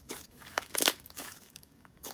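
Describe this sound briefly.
Hands kneading and squishing a thick, fluffy clay slime.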